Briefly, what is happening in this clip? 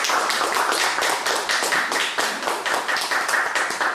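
A small audience applauding.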